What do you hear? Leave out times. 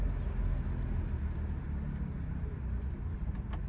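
1972 BMW Bavaria's straight-six engine and road noise heard from inside the cabin while the car moves at low speed, the sound gradually easing off as it slows.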